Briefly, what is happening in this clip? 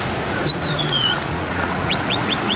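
Bird calls: two clear, high whistles that each fall in pitch.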